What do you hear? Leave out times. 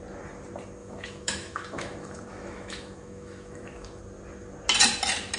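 A spoon clinking, tapping and scraping against cookware as seasoning paste is scooped and stirred into a pot of soup.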